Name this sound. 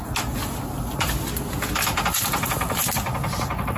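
gate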